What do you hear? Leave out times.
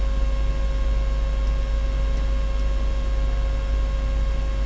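Steady electrical mains hum in the recording: a strong low hum with thin, unchanging higher whining tones above it, and nothing else.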